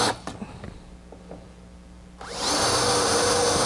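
Festool cordless drill boring countersinks into the wood. A run stops just after the start, then a pause with a few small knocks. About two and a half seconds in it spins up again with a rising whine and runs for about a second and a half before stopping near the end.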